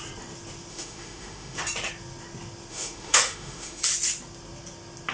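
Dry onion skin crackling and rustling as it is peeled off with a small kitchen knife, in a handful of short, scratchy strokes spaced irregularly about a second apart, over a faint steady hum.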